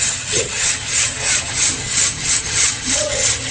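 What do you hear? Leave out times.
Hands kneading oiled maida dough in a steel bowl.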